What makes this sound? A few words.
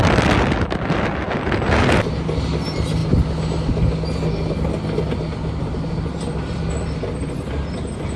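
bulldozer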